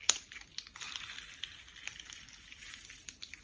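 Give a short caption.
Slime being mixed and worked by hand, giving faint, irregular crackles and sharp little clicks.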